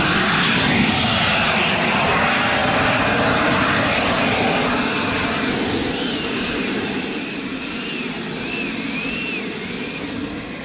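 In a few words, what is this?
model jet turbine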